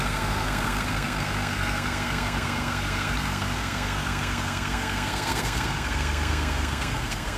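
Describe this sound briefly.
Diesel engines of heavy earthmoving machinery running continuously.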